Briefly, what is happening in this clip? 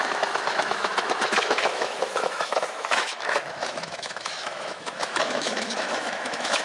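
Skateboard wheels rolling on concrete and the trucks grinding along a concrete ledge, a steady rolling noise crossed by many sharp clicks and knocks of the board.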